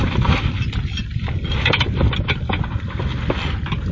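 Small single-cylinder diesel pump-set engine running, a low uneven thumping with scattered knocks and clatter over it.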